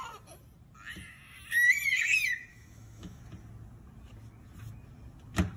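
A toddler's brief high, wavering squeal about one and a half seconds in, then a single sharp knock near the end.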